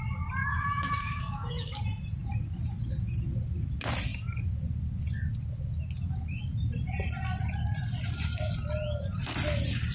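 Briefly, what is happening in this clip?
Birds chirping and singing over a steady low rumble, with a few sharp snaps.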